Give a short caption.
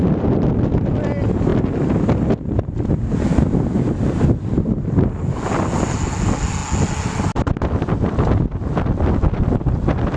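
Heavy wind buffeting on the camera microphone while riding a bicycle at speed.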